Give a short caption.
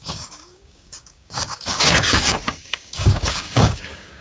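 Old paper rustling and crackling as the pages of an old document are handled and turned, in irregular bursts.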